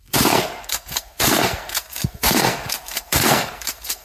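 Winchester Model 1300 20-gauge pump-action shotgun fired several times in quick succession, roughly a second apart, each shot trailing off with echo, and the pump action clacking between shots. The loudest shot is at the very start.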